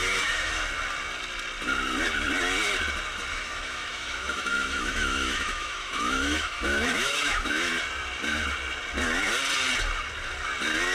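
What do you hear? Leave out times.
1995 Honda CR250R's 250 cc two-stroke single-cylinder engine, fitted with full Pro Circuit pipes, running under a rider on a dirt trail.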